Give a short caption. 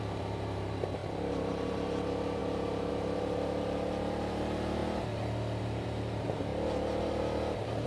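2021 Yamaha MT-07's 689 cc parallel-twin engine through its stock exhaust, running under changing throttle while riding.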